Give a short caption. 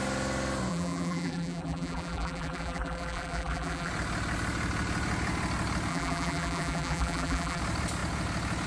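1999 Cummins ISB 5.9 inline-six turbodiesel running.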